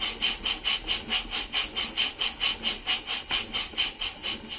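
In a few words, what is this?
model locomotive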